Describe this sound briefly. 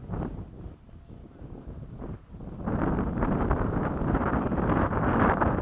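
Wind buffeting the microphone: an uneven rushing that dips for a moment.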